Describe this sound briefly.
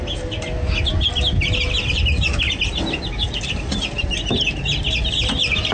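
A flock of Plymouth Rock chicks peeping continuously in rapid, high chirps.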